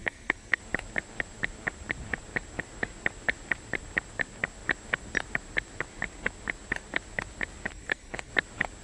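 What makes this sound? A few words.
horse hooves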